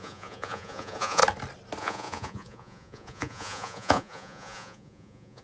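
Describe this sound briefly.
Cardboard trading-card hobby box being opened by hand: scattered taps and scrapes of the lid and display flap.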